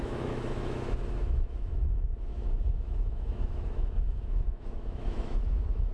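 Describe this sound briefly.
Heavy tractor engine running steadily under load while pulling a disc harrow, a low rumble with a whine on top.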